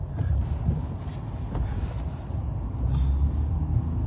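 Steady low rumble of a Jeep's engine and tyres heard from inside the cabin while driving slowly.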